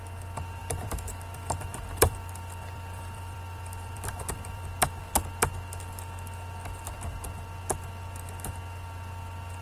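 Computer keyboard keys being typed in irregular bursts of clicks, with a single harder keystroke about two seconds in. A steady electrical hum runs underneath.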